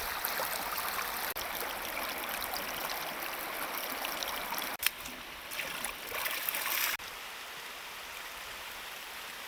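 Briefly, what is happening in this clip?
Steady rushing of river water, stepping up and down in level at several cuts.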